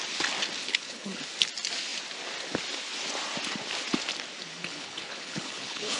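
Hikers' footsteps on a dirt mountain trail: irregular scuffs and knocks of shoes on earth and stones over a steady hiss of moving air and clothing.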